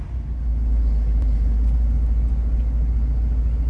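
Steady low rumble of a car driving, heard from inside the cabin: road and engine noise, swelling in the first second and then holding steady.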